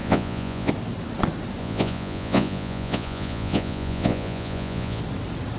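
Hard-soled dress shoes striking stone paving in a measured march, about two steps a second, stopping a little over three and a half seconds in, with one last step near the end.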